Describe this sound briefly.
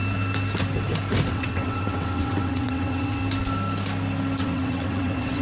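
Steady low hum from a number-plate foil-blackening machine, with scattered light clicks and knocks as the metal licence plates are positioned on its bed.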